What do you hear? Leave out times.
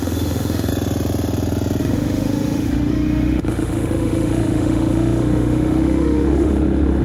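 Motorcycle engines running steadily while riding.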